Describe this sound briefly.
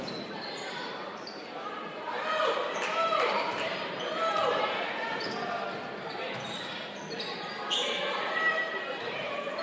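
Basketball being dribbled on a hardwood gym floor, with shouting and chatter from players and spectators echoing in a large gymnasium.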